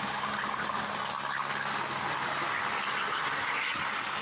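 Turbine helicopter taking off close by: a steady whir of main rotor and engine, a little louder about three seconds in as it tilts forward and climbs away.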